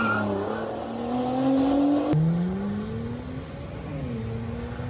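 Car engines accelerating, their pitch climbing steadily, with an abrupt cut about two seconds in to another engine rising again as it pulls away.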